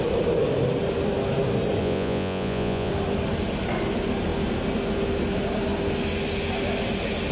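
Industrial woodworking machine running in a factory hall: a steady mechanical hum with a low rumble, joined by a hiss of air about five and a half seconds in.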